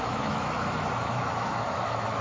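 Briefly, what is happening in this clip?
Homemade waste-oil stove burning with forced air from a small electric blower: a loud, steady rushing noise of fan and flame.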